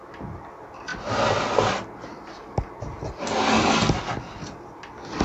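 An aluminium-backed amplifier circuit board sliding and scraping across a wooden workbench as it is turned, in two drags about a second long each, with a few light knocks.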